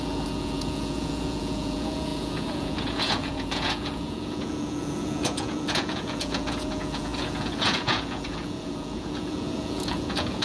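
JCB backhoe loader's diesel engine running steadily while the backhoe arm digs, with scattered sharp knocks and clatters from the bucket working into the ground.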